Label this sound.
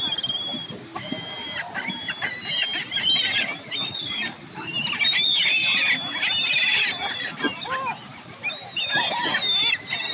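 gull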